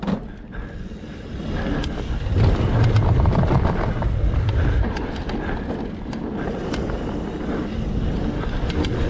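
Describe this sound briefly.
Mountain bike descending a dirt singletrack: wind rushing over the camera microphone and tyres rolling on dirt, with the bike rattling and clicking over bumps.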